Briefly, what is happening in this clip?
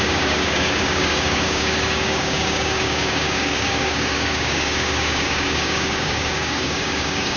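Engine of a rail-mounted ballast displacer running steadily as the machine travels off along the track, its sound slowly fading.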